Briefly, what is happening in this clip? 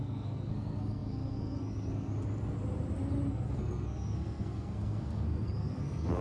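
Steady low rumble of road traffic with a constant hum.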